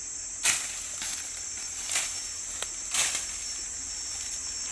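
Machete chopping into bamboo: about four sharp strikes over roughly three seconds, over a steady high drone of forest insects.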